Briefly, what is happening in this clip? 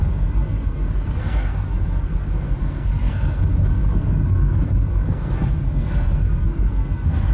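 Steady low road and engine rumble of a moving car, with faint ticking in the later part.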